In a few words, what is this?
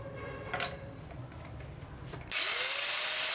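power tool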